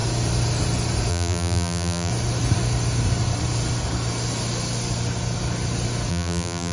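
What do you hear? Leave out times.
New York City Subway C train arriving and stopping at a platform.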